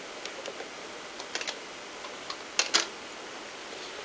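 A few scattered light clicks and taps over a steady hiss, the two loudest close together about two and a half seconds in.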